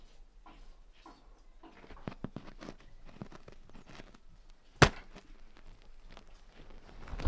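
Baked bread being pulled out of a clay tandoor with an iron hook: scattered scrapes and small knocks, a sharp knock about halfway through and a louder scraping bump near the end.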